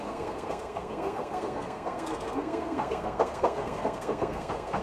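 Nagano Dentetsu 3500 series electric train running between stations, heard from inside the car: a steady rumble of wheels on rail with clicks from the rail joints, and a couple of louder clacks about three seconds in.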